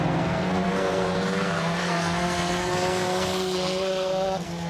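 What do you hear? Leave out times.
Speedway saloon cars racing on a dirt oval, several engines running hard at once, their pitch rising and falling as the drivers go on and off the throttle.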